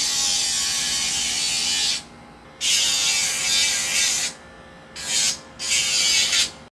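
Electric dog nail grinder running against a dog's nails during a nail trim, a steady high whine. It starts and stops in four stretches, the first the longest, with short quiet gaps between.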